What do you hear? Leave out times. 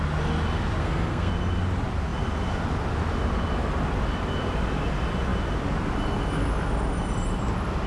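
City street ambience: steady road traffic noise with a deep low rumble.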